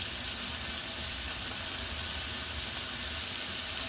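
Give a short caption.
Chopped vegetables and smoked turkey sizzling in a nonstick frying pan, a steady hiss.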